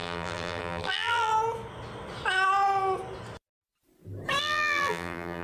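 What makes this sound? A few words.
cat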